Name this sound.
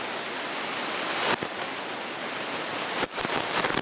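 wind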